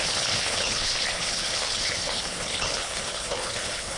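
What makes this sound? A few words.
frying onions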